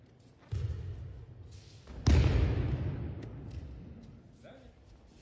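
Two heavy thuds of a body landing on a training mat, about a second and a half apart, the second louder, each dying away slowly in the echo of a large hall.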